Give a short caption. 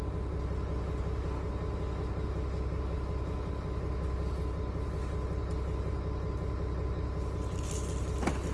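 Idling engine humming steadily throughout.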